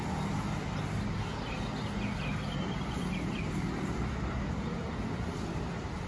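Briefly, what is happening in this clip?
Steady rumble of city road traffic mixed with a BTS Skytrain running along the elevated viaduct, with a faint high whine early on.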